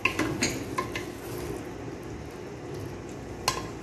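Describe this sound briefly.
Wooden spoon stirring cooked chickpeas in a metal pot, with a few sharp knocks of the spoon against the pot.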